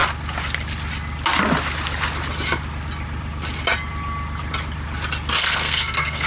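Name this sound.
tool in water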